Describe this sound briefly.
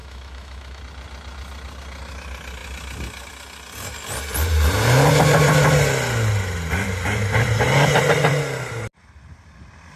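Car engines running and being revved as cars pull away.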